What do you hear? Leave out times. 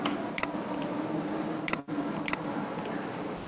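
Computer mouse clicking: about ten sharp single clicks at irregular intervals, over faint steady room noise.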